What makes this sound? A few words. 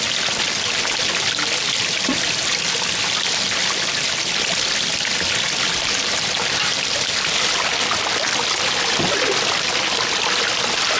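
water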